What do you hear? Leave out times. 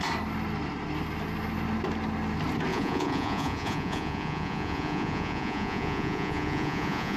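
Valtra 8350 tractor's diesel engine running steadily to drive the Palms forestry crane's hydraulics.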